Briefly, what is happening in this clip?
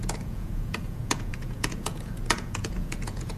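Typing on a computer keyboard: irregular keystroke clicks with short pauses between runs, over a low steady hum.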